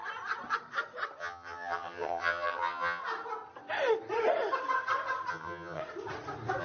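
A group of people laughing in quick breathy bursts.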